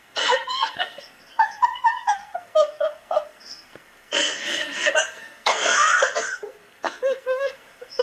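A woman laughing hard over a video call, in several groups of short bursts with brief pauses between them.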